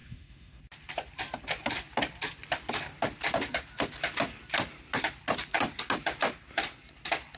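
Hammers driving nails into a wooden house frame, a fast irregular run of sharp knocks, several a second, starting about half a second in.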